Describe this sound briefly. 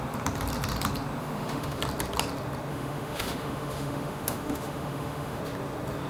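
Typing on a Dell laptop keyboard: a quiet, irregular run of key clicks, over a faint steady low hum.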